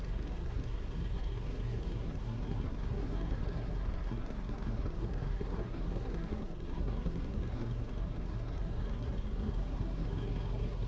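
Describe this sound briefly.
Bell 412 twin-turbine helicopter in flight, heard inside the cabin: a loud, steady deep rotor and engine drone with a thin high turbine whine.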